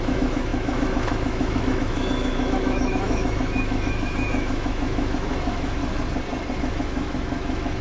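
Engine and road noise of a small utility vehicle driving in traffic, heard from its open, canopied rear bed: a steady low rumble and engine hum, with a few faint high squeaks about three to four seconds in.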